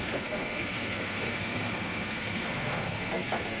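Fire truck engine idling with a steady, even running noise and a thin high whine, with voices faintly over it.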